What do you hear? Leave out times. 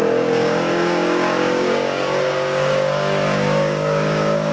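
347 cubic-inch stroker small-block Ford V8, 302-based, running on an engine dyno. It pulls up under load from idle in a steady rise in pitch to about 5,600 rpm.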